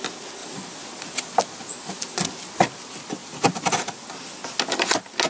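Scattered light clicks and knocks of a wooden rabbit hutch door being pushed shut and its small turn-button latch worked by hand, the sharpest two knocks near the end.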